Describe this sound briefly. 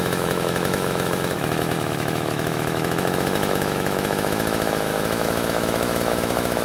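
McCulloch Mac 3200 two-stroke chainsaw engine running at a fast idle, high enough to keep the chain moving.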